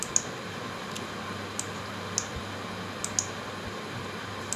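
Light taps on a smartphone touchscreen while colour swatches are picked: a few faint, short, sharp clicks, several of them in close pairs, over a steady faint hiss.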